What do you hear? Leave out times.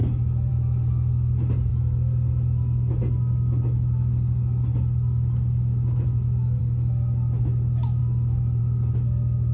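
KiHa 120 diesel railcar under way, heard from on board: the engine's steady low drone, with occasional short clicks from the wheels over rail joints.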